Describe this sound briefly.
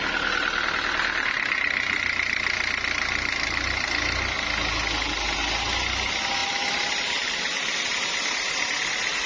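Band sawmill running with a steady high whine over a mechanical hum.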